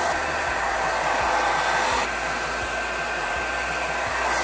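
Hand-held hair dryer running: a steady rush of blown air with a thin, high whine, which stops abruptly near the end.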